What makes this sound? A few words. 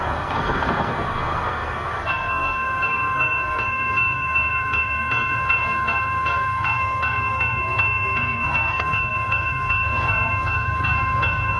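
crossing bell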